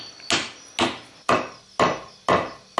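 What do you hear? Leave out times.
Hammer driving a wooden wedge into the top of an axe handle seated in the axe head's eye.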